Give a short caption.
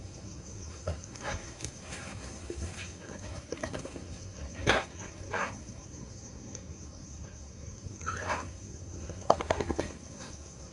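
Crickets chirping steadily in a high, pulsing trill.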